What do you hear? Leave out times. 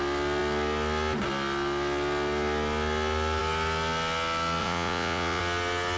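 Ducati Panigale twin-cylinder engine with a Termignoni exhaust, revved hard on a dynamometer.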